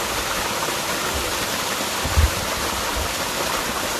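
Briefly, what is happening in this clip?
Small waterfall splashing down a mossy rock face: a steady rush of falling water, with short low rumbles now and then.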